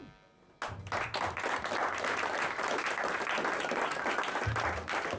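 An electric bass guitar's last note fading out, then, after a brief pause, an audience applauding, the clapping thinning out near the end.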